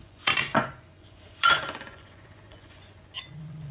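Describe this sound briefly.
Glass and china dishes clinking against each other and the table as they are moved.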